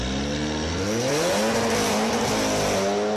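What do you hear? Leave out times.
Audi quattro cars' engines revving up and down again and again as they slide and spin on snow.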